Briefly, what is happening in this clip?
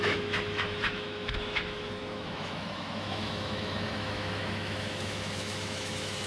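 Two old household vacuum cleaners running together, pulling air through a ducted PVC pipe system and a flexible hose: a steady motor whine over rushing air.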